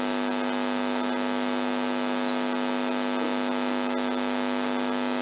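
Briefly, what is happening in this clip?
Steady electrical mains hum on the recording: an unchanging buzzing drone with many overtones.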